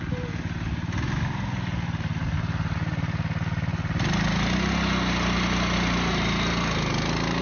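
Kids' ATV's small engine running as the quad drives across grass, its pitch wavering with the throttle. It gets suddenly louder and harsher about halfway through as it passes close by, and stays loud as it pulls away.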